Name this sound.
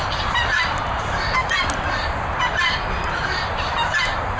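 bird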